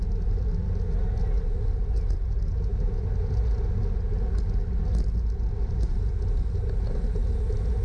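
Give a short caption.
Wind rushing over a GoPro microphone on a road bike ridden at race speed: a loud, steady low rumble with scattered short clicks.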